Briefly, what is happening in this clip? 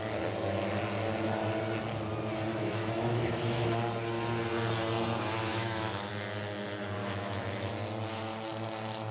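Several mini speedway motorcycles racing around the track together, their engines revving up and easing off so the pitch keeps rising and falling, over a steady low drone.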